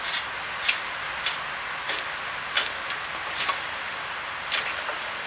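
Light, sharp clicks, roughly one or two a second and a little irregular, from a pipe cheater bar on a pipe wrench being bounced on to break a rusted disc-harrow axle nut loose; the nut has not yet given.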